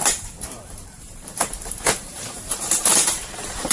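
Scattered knocks and scrapes on a fibreglass boat hull as it is worked loose from its mould by hand, a few sharp ones coming irregularly, loudest a little after three seconds and near the end.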